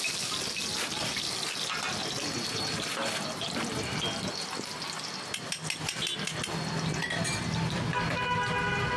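Oil sizzling on a hot flat iron griddle while eggs are beaten in a steel bowl with a spoon. About halfway through comes a quick run of about eight sharp metal clinks in a second. A steady pitched tone sounds for about a second near the end.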